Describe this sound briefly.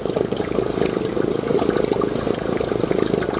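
Steady splashing and gurgling of water running into and circulating in a seawater holding tank.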